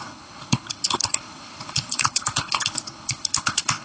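Keystrokes on a computer keyboard as a short line is typed: a few keys about a second in, a brief pause, then a quick run of irregular keystrokes.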